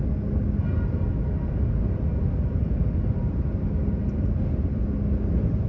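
Hardwood sawmill headrig and log carriage running as a log is sawn: a loud, steady mechanical rumble with a low hum underneath.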